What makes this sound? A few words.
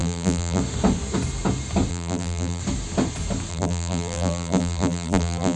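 knocking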